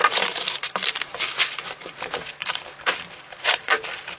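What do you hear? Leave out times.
Hand work on a gas furnace's valve and wiring: scattered sharp clinks and clatters of small metal parts and tools, several of them loud and ringing briefly.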